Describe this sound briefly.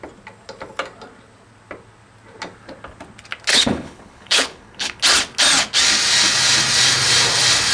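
Cordless drill spinning a socket on an extension to back out bolts from the compressor housing: a few short trigger blips.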